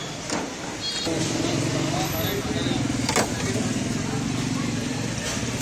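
A vehicle engine, close by, running steadily from about a second in, with a sharp knock midway and voices over it.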